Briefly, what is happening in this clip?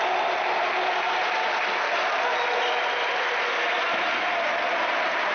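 Basketball game in play: the ball bouncing on the court, with players' shouts and calls echoing around a sports hall.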